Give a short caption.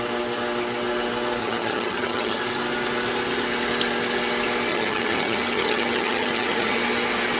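Sunbeam MixMaster Heritage Series stand mixer motor running with its two beaters whipping cold heavy cream in the steel bowl. It makes a steady whine that climbs slowly in pitch and loudness as the speed is turned up toward 12.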